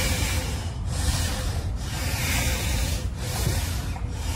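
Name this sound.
breathing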